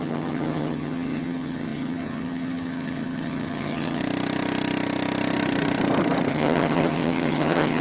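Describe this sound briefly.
Quad bike engine running steadily under load while towing a sledge across snow.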